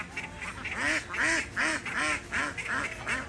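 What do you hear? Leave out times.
Mallard ducks quacking: a steady stream of short, repeated quacks from several birds.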